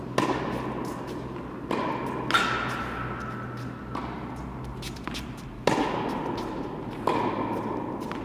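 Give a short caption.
Tennis ball hit back and forth in a rally.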